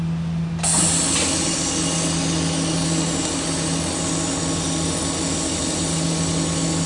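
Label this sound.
sewing machine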